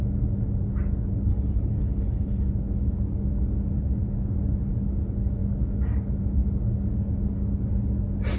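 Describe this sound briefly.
Container ship's engine machinery running.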